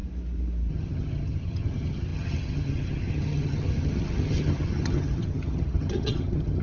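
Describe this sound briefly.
Vehicle driving along a village road, heard from on board: a steady low rumble of engine and tyres with a faint engine hum. A few short knocks or rattles come through now and then.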